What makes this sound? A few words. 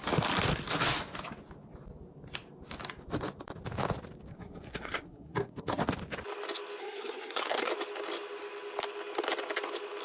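paper bag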